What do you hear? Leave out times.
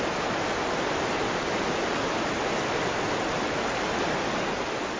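River rapids.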